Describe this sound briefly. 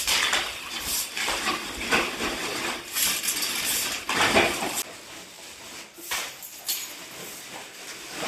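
Long straw broom sweeping a tiled stone floor.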